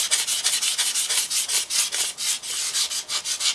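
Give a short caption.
Sanding sponge rubbed quickly back and forth along a plastic model kit chassis rail, a dry scratchy hiss of rapid strokes, taking down a mould seam line.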